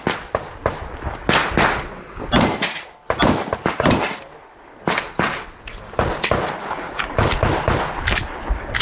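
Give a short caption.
Glock 22 .40-calibre pistol firing dozens of shots, in quick pairs and short strings with brief pauses between, as a competition course of fire is shot.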